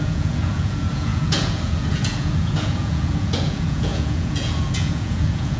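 Steady low machinery hum with irregular sharp ticks, about one or two a second.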